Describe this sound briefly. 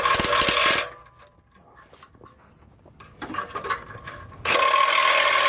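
Handheld power tool cutting at the rear muffler's hanger under a Lexus LS400, running in three steady bursts with a whining tone.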